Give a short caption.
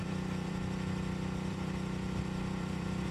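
Triumph Bonneville Bobber Black's 1200 cc parallel-twin engine, fitted with a full exhaust, running steadily at cruising speed.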